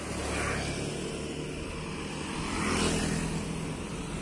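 Motor scooters passing on the street: one goes by close about a second in, and a second vehicle swells up and fades around three seconds, its engine pitch rising as it passes, over a steady low engine rumble.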